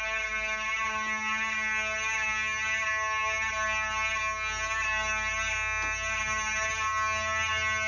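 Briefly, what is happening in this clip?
1980s Simplex 2903 fire alarm horn sounding continuously: one steady, buzzing tone with no pauses, loud.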